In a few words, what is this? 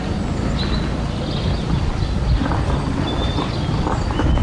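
footsteps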